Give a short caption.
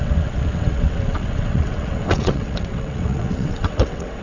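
Hover-1 electric scooter rolling along a paved path: a steady low rumble of tyres and wind on the microphone, with sharp clicks and rattles as the wheels hit bumps and pavement joints.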